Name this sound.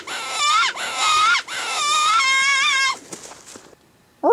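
predator call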